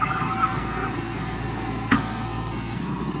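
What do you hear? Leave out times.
Tata Hitachi excavator's diesel engine running steadily as the arm and bucket dig in wet mud, with a few sharp knocks along the way.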